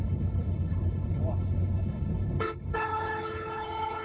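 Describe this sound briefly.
Steady low drone of a Volvo multi-axle coach at cruising speed, engine and road noise heard inside the cab.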